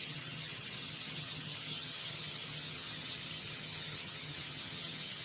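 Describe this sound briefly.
Steady, unchanging high hiss with a low hum underneath.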